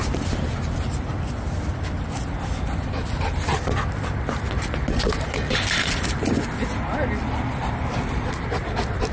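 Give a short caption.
Dogs panting during rough play.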